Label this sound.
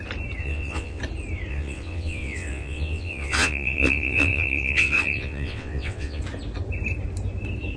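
bird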